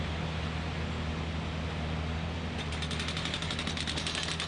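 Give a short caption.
Nordco production spiker gauger's engine running steadily.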